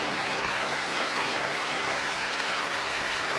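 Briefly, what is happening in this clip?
A large theatre audience applauding steadily after a joke.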